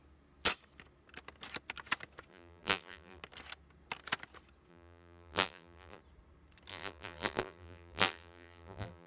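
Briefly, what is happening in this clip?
Airsoft guns firing, a pump-action shotgun and a scoped bolt-action rifle.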